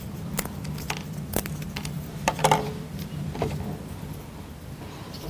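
Thin plywood model-kit parts clicking and tapping in the hands as they are pressed out of their sheet and fitted onto the cup: a few light, separate clicks, irregularly spaced.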